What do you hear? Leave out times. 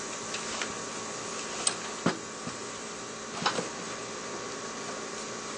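Steady mechanical hum, with a few light knocks and clicks over it.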